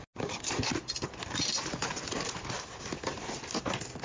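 Paper and packaging crinkling and rustling as items are handled and packed into a cardboard box. The sound drops out briefly near the start, and there is one louder crinkle about one and a half seconds in.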